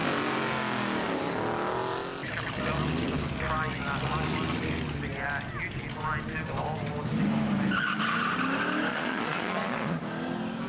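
Drag-racing car engines revving up and down with tyre squeal, a Nissan Skyline R32 GT-R's engine among them. A voice is heard over the engine noise.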